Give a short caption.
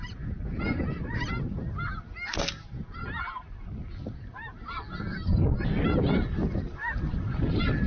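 Snow geese calling: a continuous chorus of many short, high, wavering calls, over a low wind rumble on the microphone.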